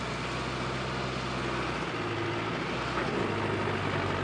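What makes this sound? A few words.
tractor engine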